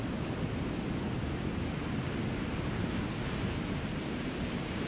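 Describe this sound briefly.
Ocean surf breaking and washing over a rocky shore, a continuous roar with wind buffeting the microphone.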